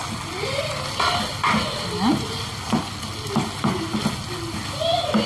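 Wooden spatula stirring chicken pieces in a sizzling frying pan: a steady sizzle, with irregular knocks and scrapes of the spatula against the pan from about a second in.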